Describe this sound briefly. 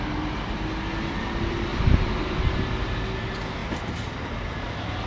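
Heavy diesel trucks, Scania tractor units, driving slowly past one after another with their engines running under light load.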